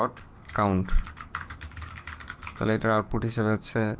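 Typing on a computer keyboard: a quick run of key clicks as a line of code is entered.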